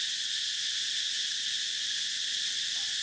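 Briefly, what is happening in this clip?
Steady, high-pitched insect chorus that does not change, with a few faint short chirps over it.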